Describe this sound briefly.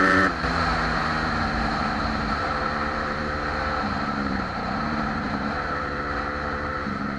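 Dirt bike engine running under way on a gravel track, its pitch climbing and dropping as the revs rise and fall through the gears.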